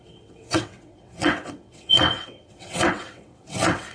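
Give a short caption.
Kitchen knife chopping carrot sticks on a plastic cutting board.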